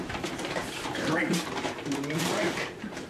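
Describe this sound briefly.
A man gulping milk from a plastic gallon jug, with several noisy breaths between swallows.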